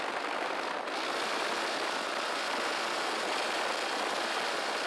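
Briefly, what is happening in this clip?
Motorcycle engine running at a steady cruising speed, mixed with a steady rush of wind and road noise.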